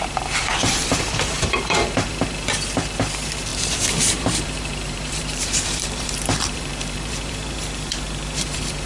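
Hands pressing crocheted leaves onto a tape-wrapped, hot-glued stem: soft rustling and crackling with scattered small clicks, busiest in the first half, with the sharpest click about one and a half seconds in.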